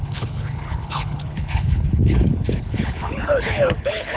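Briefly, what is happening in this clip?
Pickup basketball on an outdoor court.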